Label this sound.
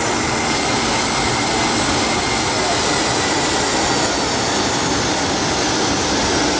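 jet engine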